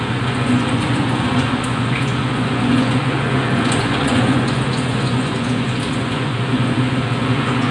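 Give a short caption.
Kitchen tap running steadily into a steel sink while raw squid are rinsed and cleaned by hand, over a steady low hum.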